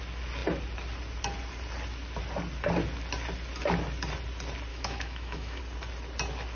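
Wooden chopsticks stirring bitter melon and egg in a stone-coated wok, knocking against the pan in irregular sharp taps, with a faint frying sizzle underneath.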